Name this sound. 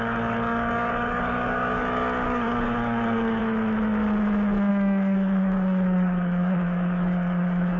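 motorcycle engine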